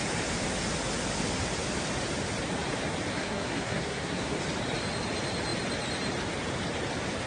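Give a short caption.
Floodwater rushing and churning over a paved approach, a steady, unbroken noise.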